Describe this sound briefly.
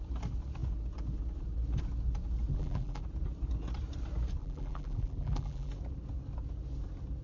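Vehicle engine running at low revs while driving slowly over a rough forest track, with frequent rattling and knocks from the bumps.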